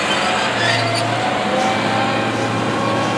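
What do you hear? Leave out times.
White 4-225 Field Boss tractor's Caterpillar 3208 V8 diesel running steadily under load while pulling an 11-shank John Deere 714 mulch tiller through corn stubble, mixed with noise from the tiller's discs and shanks working the ground.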